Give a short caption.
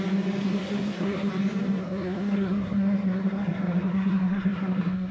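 Many motocross dirt bikes running together at high revs, their engines blending into one loud, steady drone that wavers in pitch early on.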